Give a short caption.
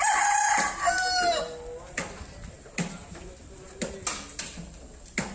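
A rooster crowing.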